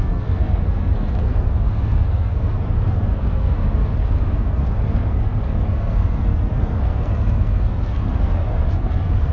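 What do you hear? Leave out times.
Outdoor ambience.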